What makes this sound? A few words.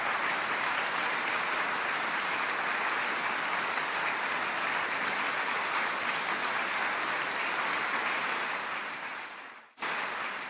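applause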